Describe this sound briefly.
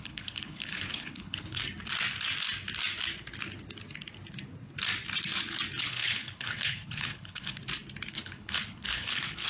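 Stickerless 3x3 speed cube being turned fast in both hands.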